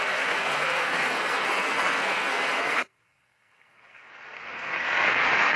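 Applause from a chamber full of members of parliament. About three seconds in it cuts off abruptly, then fades back in over the next two seconds to its full level.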